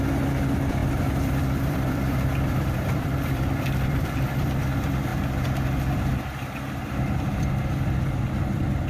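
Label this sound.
combine harvester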